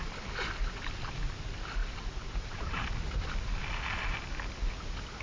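Fishing boat at sea: a low rumble with irregular rushes and splashes of water.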